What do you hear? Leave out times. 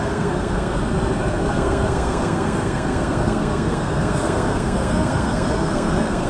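MTR K-stock metro train pulling out of an underground station into the tunnel.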